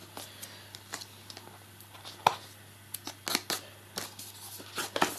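Fingers picking and scraping at sticky security-sticker residue on a cardboard box: faint, scattered scratches and clicks, the sharpest about two and a half seconds in.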